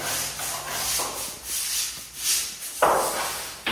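Stiff-bristled brush on a long wooden pole scrubbing a painted wall in repeated scratchy up-and-down strokes, with a louder stroke about three seconds in.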